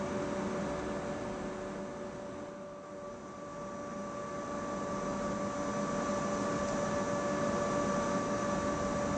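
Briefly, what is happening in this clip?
KuMoYa 443-series inspection electric train standing at a platform, its onboard electrical equipment humming steadily with several fixed tones.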